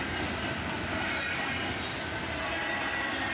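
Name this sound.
freight train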